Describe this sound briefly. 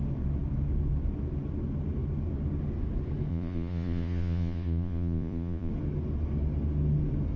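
Car driving through a road tunnel, heard from inside the cabin: a steady low drone of engine and tyre noise.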